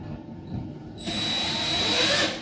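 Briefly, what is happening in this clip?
Cordless drill turning a 7/8-inch hole saw into a steel door frame.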